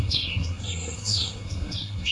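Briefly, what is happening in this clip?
Small birds chirping and calling in quick, short notes.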